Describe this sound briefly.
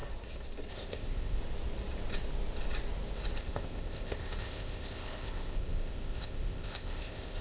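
A small carving knife cutting chips from a basswood block: many short, irregular slicing strokes, each a crisp high scrape or snick.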